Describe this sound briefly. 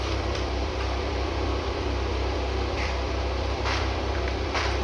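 A steady low hum runs throughout, with a few faint clicks and rustles from electrical cables being pulled and arranged inside a breaker panel.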